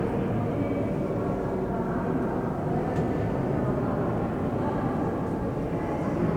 tondatei.de: palma de mallorca, la seu, atmo, kirche - tondatei.de: aplma de mallorca, la seu, atmo, kirche
kirche kathedrale hall
Palma, Spain